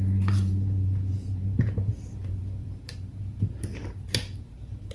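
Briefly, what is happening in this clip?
Paper, card stock and a tape-runner adhesive dispenser being handled on a table: scattered light clicks and taps.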